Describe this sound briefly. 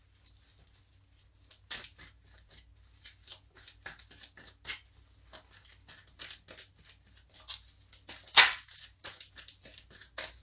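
A deck of reading cards being shuffled by hand: quiet, irregular snaps and slides of the cards.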